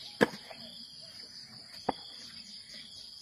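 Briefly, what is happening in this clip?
A steady, high-pitched chorus of crickets and other insects, broken by three sharp clicks.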